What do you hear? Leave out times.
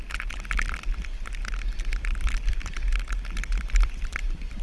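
Snowboard sliding down a snowy slope: a continuous crackling hiss of the board on the snow, with low wind rumble on the microphone, swelling louder now and then as the rider turns.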